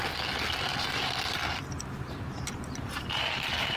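Hand coffee mill grinding beans, a dense crunching. It pauses a little under two seconds in, gives a few sharp clicks, and starts grinding again about three seconds in.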